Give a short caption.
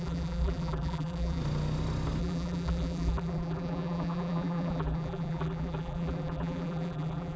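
ATV engine running steadily at a low, even speed while riding a rough dirt trail.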